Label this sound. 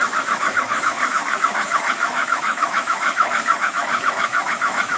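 stirring pan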